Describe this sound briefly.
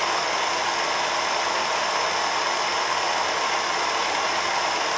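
Film projector running steadily: an even mechanical whir with a faint high whine, unchanging throughout.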